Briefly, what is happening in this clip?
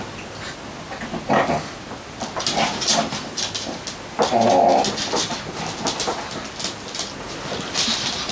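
Shih Tzu puppies whimpering and yelping as they play.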